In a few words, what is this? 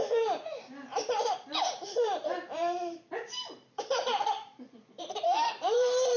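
baby laughter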